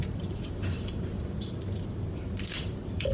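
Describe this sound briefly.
Snow crab leg shells cracking and snapping as they are broken apart by hand: a scatter of sharp cracks.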